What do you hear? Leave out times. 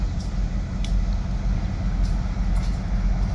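Diesel locomotives running as they approach.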